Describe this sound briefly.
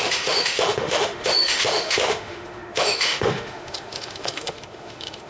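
Rapid strings of gunshots from a 3-gun competition stage, starting with pistol fire, with short high rings of steel targets being hit.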